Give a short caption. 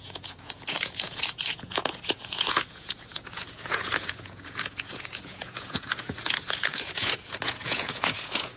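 Thin packaging wrap crinkling and tearing in irregular strokes as a pair of AirPods Max headphones is handled and unwrapped.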